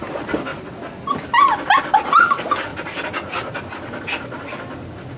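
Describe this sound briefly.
Dogs playing.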